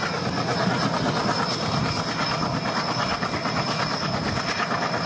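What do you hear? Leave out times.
Passenger train running, heard on board: a steady rumble and hiss of wheels on the track.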